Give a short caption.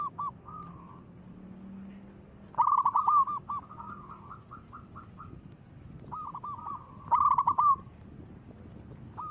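Zebra dove (perkutut) cooing.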